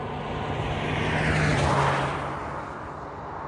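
A car driving past on the road, growing louder to its peak about halfway through and then fading as it goes away.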